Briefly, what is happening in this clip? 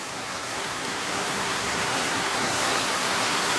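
River rapids below a waterfall.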